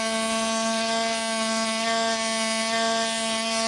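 Pneumatic air scribe buzzing steadily at one unchanging pitch as it chips rock matrix away from fossil dinosaur bone.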